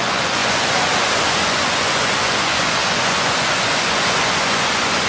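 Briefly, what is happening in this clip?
Whitewater rapids of a mountain river rushing past, a steady, even noise with no change.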